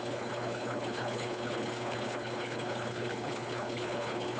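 Logan 922 metal lathe running steadily while a parting tool is fed into the spinning workpiece to cut a thread relief groove: an even mechanical hum with a few held tones.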